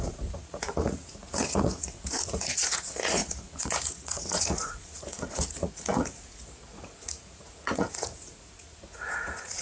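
Old yellow tape being peeled and unwound from a power cable just behind its DIN plug: a faint, irregular string of sticky crackles and crinkles.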